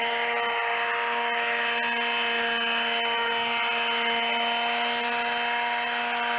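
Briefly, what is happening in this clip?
DeWalt quarter-sheet palm sander running steadily on a flat panel: a steady motor hum and whine over a hiss.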